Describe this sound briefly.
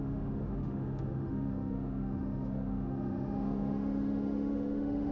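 Sixth-generation Chevrolet Camaro 1LE, with full bolt-ons on an E85 tune, running steadily at highway cruising speed, heard from inside the cabin.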